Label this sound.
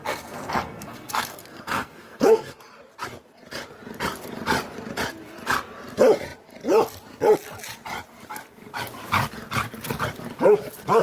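dog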